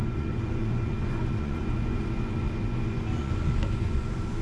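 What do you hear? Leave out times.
Cabin noise inside a Boeing 777-200ER: the steady low rumble of the jet engines and rushing air, with a few steady whining tones above it.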